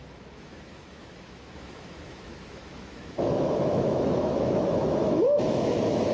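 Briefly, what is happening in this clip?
Waterfall rushing into a rocky plunge pool.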